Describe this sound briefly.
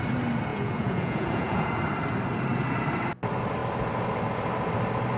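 Tanks and other tracked armoured vehicles running their engines: a steady high whine over a low rumble, the rumble growing heavier later on. The sound shifts abruptly a few times between shots.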